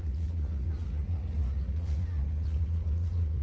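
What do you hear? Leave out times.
Wind buffeting a phone's microphone outdoors: a steady low rumble that grows gradually louder.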